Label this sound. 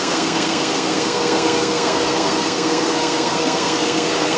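engine room machinery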